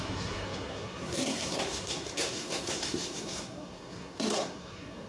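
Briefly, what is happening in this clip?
Kitchen knife chopping long beans on a plastic cutting board: a run of quick light taps.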